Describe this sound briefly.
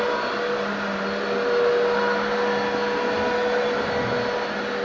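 Upright vacuum cleaner running steadily as it is pushed over carpet: a constant motor hum with a steady whine over the rush of air.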